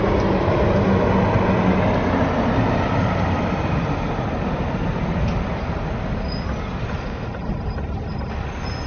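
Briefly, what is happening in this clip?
Street traffic noise.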